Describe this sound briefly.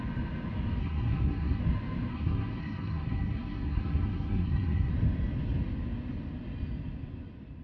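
Train horn sounding three blasts, a long one, a short one.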